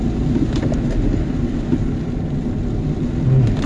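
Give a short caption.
Inside a car's cabin, a steady engine and tyre rumble as the car pulls uphill on a wet road. Rain on the car adds a hiss and scattered ticks.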